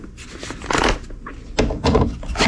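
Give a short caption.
Festool cordless drill-driver running in short trigger bursts as it drives screws through a concealed hinge's mounting plate into a wooden cabinet door.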